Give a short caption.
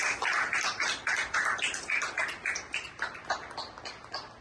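Small audience clapping.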